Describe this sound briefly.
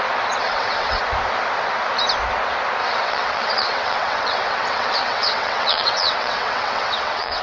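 Small birds chirping in short, high notes.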